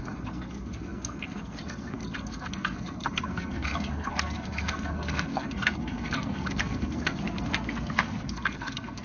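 Water splashing and dripping as a small dog paddles its legs in shallow water in a plastic paddling pool: a steady slosh with many small quick splashes.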